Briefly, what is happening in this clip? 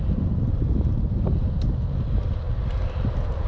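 Wind buffeting a helmet-mounted camera microphone on a moving bicycle: a loud, steady low rumble.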